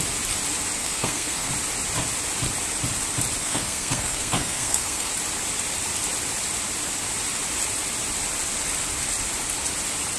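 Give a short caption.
Heavy rain falling steadily: an even hiss, with a few louder drop ticks here and there.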